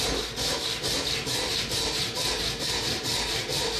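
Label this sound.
hand saw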